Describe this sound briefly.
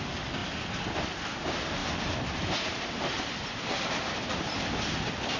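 Freight wagons of a long train rolling across a steel truss railway bridge: a steady loud rumble with dense clattering of wheels on the rails.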